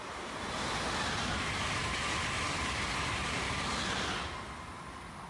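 Amtrak electric train passing through at speed: a loud rush of wheel and air noise that builds over the first second, holds for about three seconds, and fades as it goes by.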